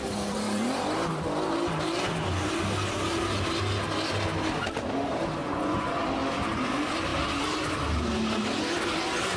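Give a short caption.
Turbocharged BMW E36 M3's straight-six revving up and down during a burnout, its rear tyres squealing as they spin.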